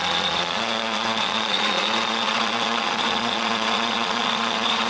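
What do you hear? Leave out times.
Dart 450 quadcopter's four electric motors and propellers heard from the onboard camera: a steady buzzing hum with a high whine on top.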